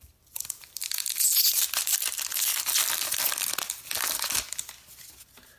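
A trading card pack's wrapper being torn open and crinkled by hand: a dense crackling that starts about half a second in and dies away near the end.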